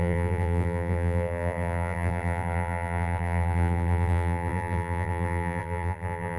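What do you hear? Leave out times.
Go-kart engine running hard, heard from the driver's seat.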